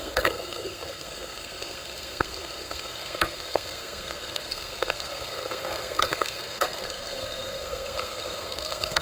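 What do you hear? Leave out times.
Underwater sound during a breath-hold dive.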